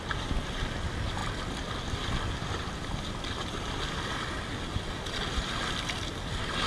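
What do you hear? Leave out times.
Shallow lake water lapping at the shoreline and being splashed by children wading, a steady wash with a few small splashes standing out.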